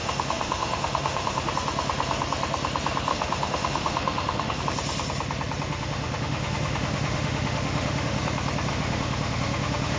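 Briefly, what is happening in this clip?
Stationary diesel engine running steadily with an even chugging beat, driving a homemade bandsaw mill whose blade hisses as it rips lengthwise through a log.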